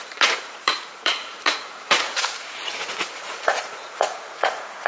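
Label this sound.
wooden stake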